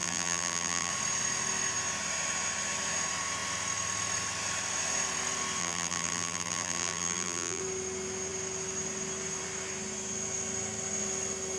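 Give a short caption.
Align T-REX 500 electric RC helicopter hovering: a steady, high-pitched whine of its motor, drive gears and rotor blades.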